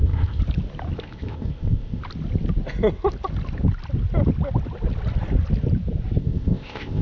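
Wind rumbling on the microphone, with water lapping against a kayak hull and scattered knocks and clicks.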